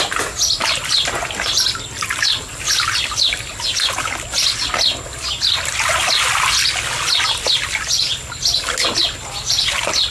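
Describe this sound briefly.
A low steady hum with a few scattered clicks and faint chirps.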